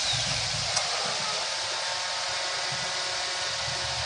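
Toyota VVT-i four-cylinder petrol engine idling steadily just after being started, heard as an even running noise with a single sharp click about a second in.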